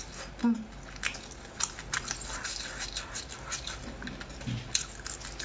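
Close-miked chewing of a bite of sausage: many small moist clicks and crunches, with a short hum of the mouth closed just under half a second in.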